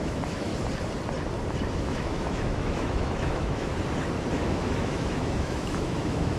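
Ocean swell surging and washing over a rock ledge, with wind buffeting the microphone. A single sharp click comes right at the end.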